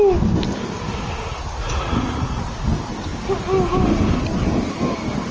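Low wind rumble on the microphone, with faint distant voices briefly at the start and again about three and a half seconds in, and a sharp click near the end.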